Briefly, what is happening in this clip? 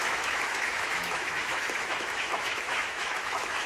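Large audience of schoolchildren applauding, a dense steady clapping.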